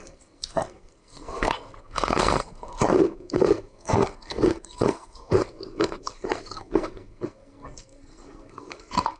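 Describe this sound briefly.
Close-up crunching and chewing of hard, sugar-crusted translucent candy: many crisp crunches in quick succession.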